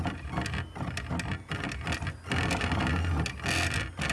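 Stepper motors of a homemade CD-ROM-drive printer running in short stop-start bursts, driving a pen back and forth, with the pen tip scratching on paper. A louder burst of movement comes near the end.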